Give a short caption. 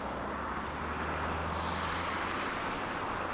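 Motor vehicle engine and traffic noise.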